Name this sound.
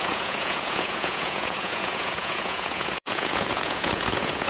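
rain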